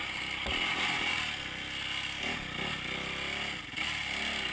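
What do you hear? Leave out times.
Yamaha dirt bike engine running at low revs.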